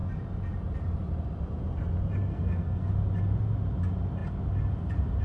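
Steady low road and engine rumble inside a moving car's cabin, with faint short high tones now and then.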